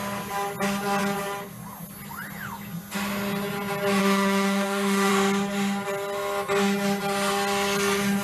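CNC router running a cut: its axis motors whine in steady tones, with a pitch that sweeps up and falls back as the gantry moves, while the spindle runs. From about three seconds in, the bit cutting into the board adds a louder hiss.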